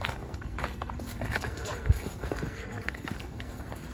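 Footsteps walking along a dirt path, irregular short scuffs and crunches.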